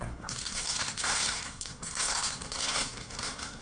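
Foil wrapper of an Upper Deck Trilogy hockey card pack being torn open and crinkled: a run of irregular rustles and crackles that thins out near the end.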